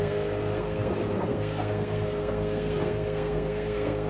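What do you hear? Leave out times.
Motorboat engine running steadily under way.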